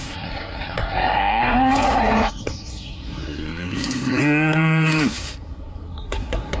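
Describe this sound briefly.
A cow mooing: four long moos, each falling in pitch, with a rapid run of sharp clicks during the last one.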